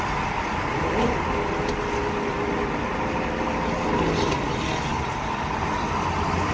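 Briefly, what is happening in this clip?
Car engines and tyre and road noise heard from inside a moving car on a highway, the engine pitch rising and falling a few times.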